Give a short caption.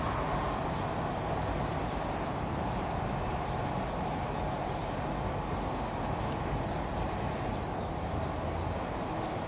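Coal tit singing.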